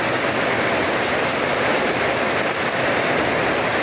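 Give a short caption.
Steady rain falling on wet paving, a constant even hiss of drops splashing into shallow puddles.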